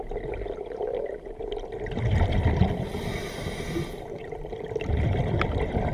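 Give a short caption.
Scuba diver breathing through a regulator underwater.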